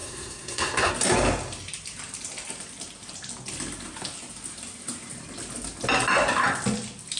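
Dishes clinking and clattering against each other and a stainless steel sink as they are washed by hand, loudest twice: about half a second in and again near the end. A thin stream of tap water runs throughout.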